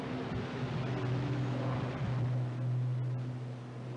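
A low, steady engine drone, swelling to its loudest about two to three seconds in and easing toward the end.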